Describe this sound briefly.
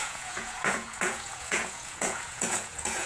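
Ingredients hitting hot garlic oil in a wok.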